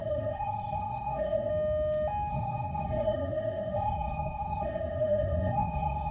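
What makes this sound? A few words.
level crossing alarm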